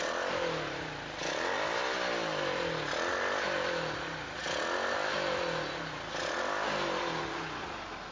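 Bored-up Honda Supra X 100 four-stroke single-cylinder engine, running a 52 mm oversize Vario piston at high compression, revved through the stock exhaust in about five quick throttle blips, each climbing fast and dropping back. A fierce, choppy note that the owner likens to a helicopter.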